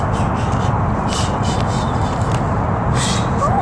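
Padded nunchucks swung through the air, making a few faint swishes over steady outdoor background noise. A child's voice rises and falls near the end.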